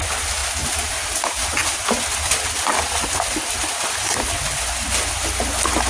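Cardboard toy-car boxes with plastic windows being handled and opened: scattered light clicks and crinkles over a steady low hum and hiss.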